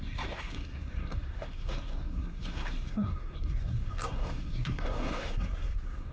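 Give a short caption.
Water sloshing and draining as a landing net with a carp in it is lifted from the lake and carried up the bank, with knocks and rustling of the wet net and footsteps on the grass. Small birds chirp a few times over a low wind rumble.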